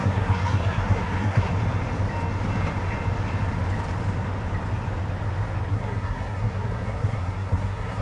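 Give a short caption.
A Canadian Pacific freight train of grain hopper cars rolling by.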